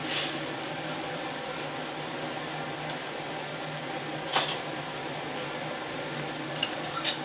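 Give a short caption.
Steady hum and rush of a commercial kitchen's wok-range gas burner and extraction fan, with a few sharp clinks of a metal ladle against the wok.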